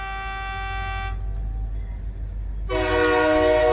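Train horn sounding from a train that is not yet in sight: one blast that stops after about a second and a half, then a louder, longer multi-tone blast starting about three seconds in. A low steady rumble runs underneath.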